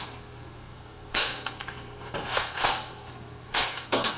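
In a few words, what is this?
toy blaster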